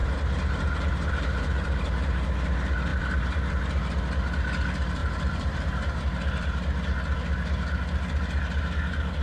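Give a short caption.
Canadian Pacific diesel locomotive's engine running with a steady low rumble as the coal train moves slowly by, growing gradually quieter.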